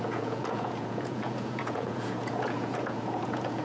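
Sizzix Big Shot die-cutting machine being hand-cranked, its rollers drawing a plate-and-die sandwich through to cut cardstock, with soft irregular clicks and ticks.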